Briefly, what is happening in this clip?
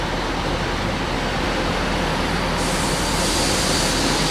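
ČD Class 754 'Brejlovec' diesel locomotive hauling a passenger train into the station, its engine and running gear growing steadily louder as it approaches and slows.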